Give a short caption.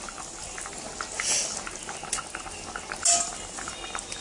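Curry bubbling at a simmer in a wide metal pan, a steady fizzing crackle, with sharp clinks of metal utensils against the pan.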